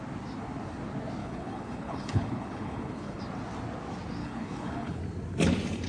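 Vehicle engines running steadily, with a fainter sharp crack a little after two seconds in and a single loud bang near the end.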